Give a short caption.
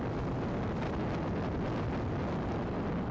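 Tomos moped's two-stroke engine running hard while the bike is ridden, the revs rising and falling.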